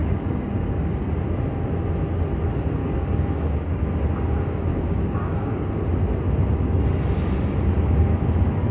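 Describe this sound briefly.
Steady low rumble of city street traffic.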